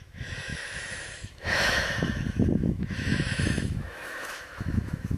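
Heavy breathing close to the microphone: two long breaths with a short pause between, from a walker climbing a steady incline.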